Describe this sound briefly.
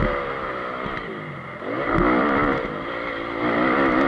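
2014 Honda CRF250's single-cylinder four-stroke engine, heard from on board, revving up and dropping back over and over as the rider accelerates, shifts and rolls off. A few sharp knocks come from the bike over the rough dirt track.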